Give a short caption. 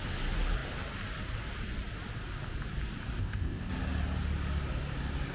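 Road traffic in the rain: a steady hiss and low rumble.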